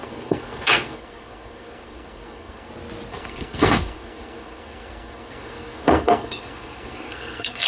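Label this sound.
liquid pouring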